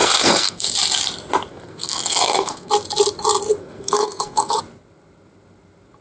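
A few quick scraping strokes, then crinkling and tearing of paper gasket material as it is pressed and torn around the threaded neck of the oiler. The sound stops abruptly about four and a half seconds in.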